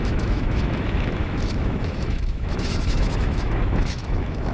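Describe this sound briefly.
Wind rushing and buffeting over the onboard camera of a gliding RC model plane that has lost its propeller, with scattered crackles.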